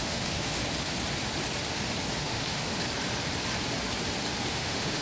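Heavy rain with hail pouring down, a steady hiss with a few faint ticks of hailstones striking.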